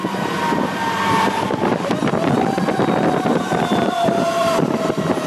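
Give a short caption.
Fire truck siren wailing as the 2008 Pierce Arrow XT aerial ladder truck responds to an emergency, heard from inside the cab over its engine and road noise. The pitch rises and falls unevenly.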